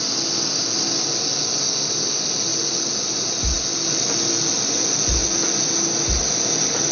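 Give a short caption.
THEO MA1 handheld fiber laser welder running a fillet weld on 1/8-inch stainless steel with 308L filler wire fed in: a loud, steady, high-pitched hissing whine for the length of the weld.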